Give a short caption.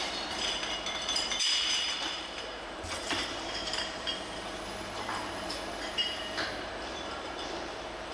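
Dark glass bottles clinking against each other and the guide rails as they ride the conveyor of an automatic four-head gear pump filling line, over the steady running noise of the machine.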